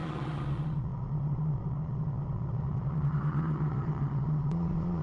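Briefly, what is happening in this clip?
A Pontiac GTO's engine droning steadily at highway cruise, with wind and road noise, in clips cut together.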